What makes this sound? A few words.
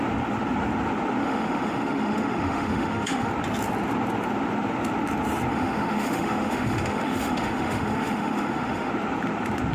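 scissors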